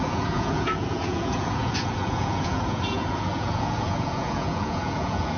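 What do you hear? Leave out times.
Steady low rumble of a busy roadside food stall, with voices in the background.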